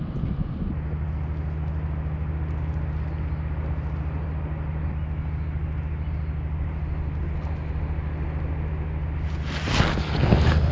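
Steady low hum of a boat engine running, with a louder rush of wind and water noise near the end.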